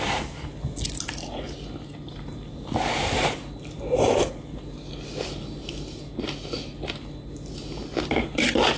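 Close-up eating sounds: wet slurping and chewing, with a loud slurp of stringy food a little after four seconds and a quick cluster of smacks and clicks near the end.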